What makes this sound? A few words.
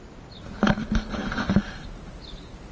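knock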